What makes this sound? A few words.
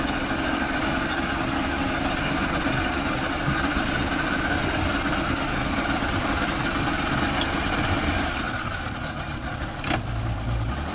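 outboard motor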